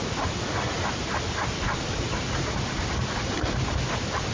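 Paintbrush bristles flicking across a stretched canvas: a quick run of short, faint scratchy strokes, about three a second.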